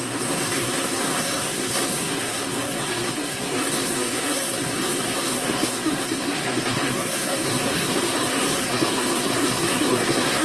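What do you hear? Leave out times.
Metal lathe running with a strip of 180-grit abrasive cloth held against the spinning steel spindle: a steady rubbing hiss over the lathe's running hum, as the spindle is polished clean.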